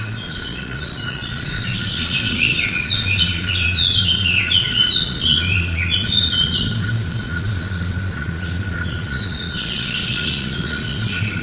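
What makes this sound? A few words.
songbird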